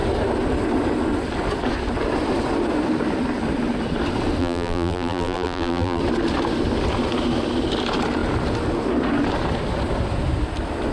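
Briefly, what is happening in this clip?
Cube Stereo 150 TM mountain bike ridden down a dirt trail: a steady rush of wind over the microphone and tyre noise, broken by frequent short rattles and knocks from the bike over the rough ground.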